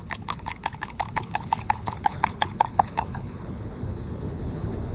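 Eggs being beaten by hand in a steel tumbler, the beater clinking rapidly against the ringing metal at about six strokes a second. The beating stops about three seconds in.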